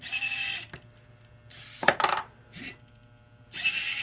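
Servo motors of a small desktop robotic arm whirring in three short bursts as the arm swings and grips, with a sharp clack about two seconds in.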